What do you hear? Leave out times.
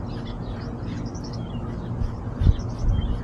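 Small birds chirping and twittering in the background over a steady low hum.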